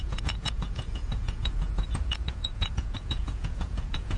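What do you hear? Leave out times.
Live-looped, granular-processed percussion: a dense stream of fast clicks and clinks with faint ringing tones, over a steady low rumble.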